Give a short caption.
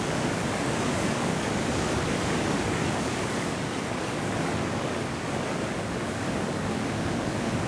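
Ocean surf washing in over a rocky beach.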